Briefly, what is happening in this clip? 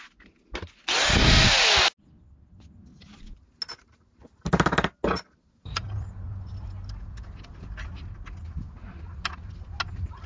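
Metal hardware being handled: washers, spacers and aluminium tubing clicking and clinking, with a few short loud bursts of noise from a tool, over a steady low outdoor hum.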